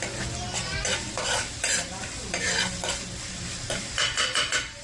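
Metal spoon stirring a pot of simmering curried egg bag, scraping and knocking against the pot, with a quick run of strokes about four seconds in. The curry bubbles and sizzles underneath.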